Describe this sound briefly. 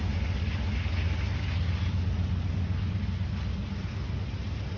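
Norfolk Southern intermodal freight train rolling past: a steady low rumble of the train on the rails that slowly fades as the locomotives pull away.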